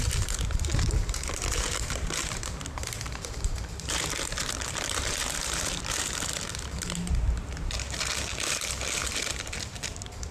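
Plastic packaging crinkling and crackling as hands handle squishy toys sealed in plastic bags, with many quick irregular crackles.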